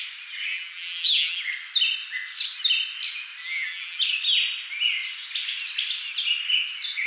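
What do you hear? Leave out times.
Songbirds chirping and singing, several overlapping at once, with no low sounds beneath them.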